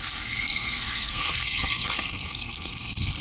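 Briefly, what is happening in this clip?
Water trickling and pouring steadily onto the ground as the enclosure soil is watered.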